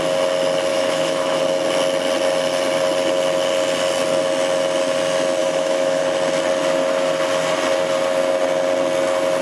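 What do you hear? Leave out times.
AC TIG welding arc on aluminum from a Miller Dynasty inverter welder: a steady, unbroken buzz with a hiss, as one continuous bead is laid.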